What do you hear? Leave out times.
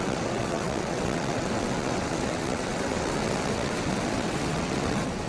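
Ocean surf washing steadily, an even rush with no breaks.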